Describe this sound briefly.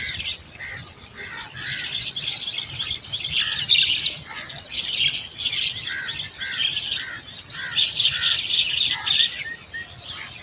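Songbirds chirping and calling in a busy chorus, many short high chirps with some calls sliding down in pitch, coming in bursts with short lulls between.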